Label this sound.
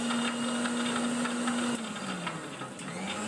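mixer grinder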